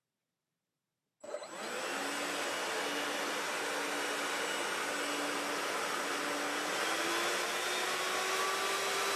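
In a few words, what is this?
ducted fan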